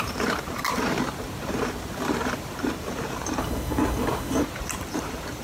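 Two people biting and chewing Pringles potato crisps: faint, crackly crunching, with a few sharper snaps about half a second in and again near the end.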